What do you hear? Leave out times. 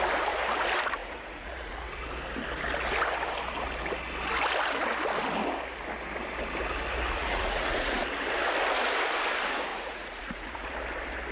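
Ocean surf.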